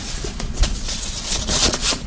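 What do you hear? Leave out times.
Paper and cardboard rustling and sliding as a vinyl LP in its printed paper inner sleeve is pushed back into the cardboard album jacket, with a few soft brushing strokes.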